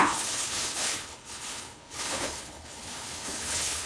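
Plastic shopping bag rustling as groceries are taken out of it, in two stretches with a short pause about two seconds in.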